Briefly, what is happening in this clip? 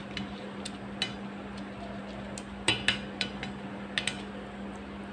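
A plastic spoon tapping and scraping against a metal tray of glutinous rice and coconut milk: scattered light clicks.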